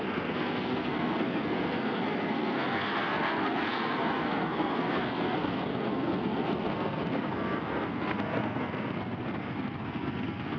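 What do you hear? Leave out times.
Ryanair Boeing 737-800 jet airliner landing, with a steady loud rush of jet engine noise.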